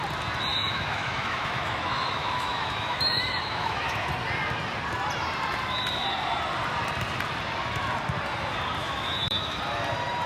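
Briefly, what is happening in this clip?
Steady babble of many voices echoing in a large hall, with volleyballs being hit and bouncing and short high chirps now and then.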